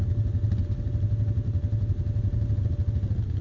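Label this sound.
ATV engine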